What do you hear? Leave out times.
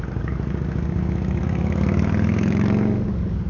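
Suburban street ambience: a steady low hum of distant traffic.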